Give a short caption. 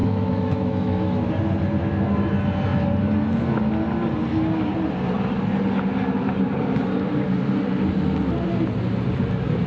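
Several racing jet skis running at high revs at once, with steady engine tones and a spray-and-water hiss.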